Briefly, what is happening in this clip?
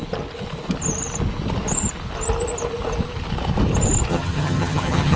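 Mountain bike ridden over a dirt forest trail: a steady rumble of tyres and rattling bike, with a few sharp knocks over bumps.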